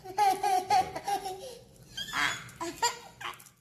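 Young boys laughing: a quick run of high "ha-ha" pulses in the first second and a half, then more scattered bursts of laughter.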